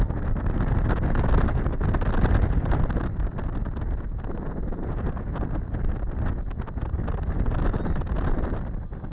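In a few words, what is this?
rocket motor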